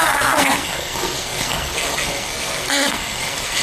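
Newborn baby vocalizing: a short, falling, cry-like squeal at the start, then a second, briefer one about three seconds in.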